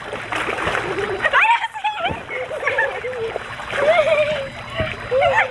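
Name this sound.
water splash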